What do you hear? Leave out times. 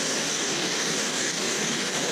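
Steady rush of water pouring over a low concrete dam spillway, an even, unbroken noise.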